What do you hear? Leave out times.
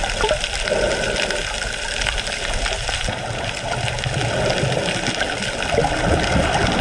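Water rushing and sloshing against an underwater camera held just below the sea surface, a steady muffled wash.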